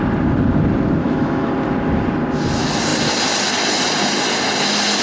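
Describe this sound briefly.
Aircraft engine and flight-line machinery noise around an MQ-9 Reaper drone, in three steady stretches: a hum.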